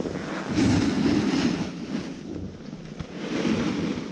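Scraping hiss of a board sliding and carving over packed snow, mixed with wind on the microphone, swelling louder twice.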